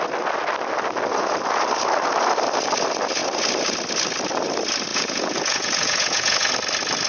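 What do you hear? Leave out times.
Ford 2600 tractor engine running steadily while it pulls a mounted plough through the field.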